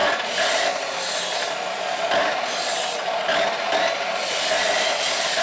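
Maktec abrasive cut-off saw running with a steady motor whine, its disc grinding into a small piece of metal in several short bites, each a harsh hiss, the last and longest near the end.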